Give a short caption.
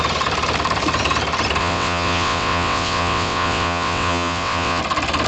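Powertrac Euro 55 tractor's diesel engine running steadily under heavy load, pulling a trolley piled high with sugarcane.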